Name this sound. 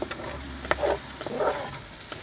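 frying food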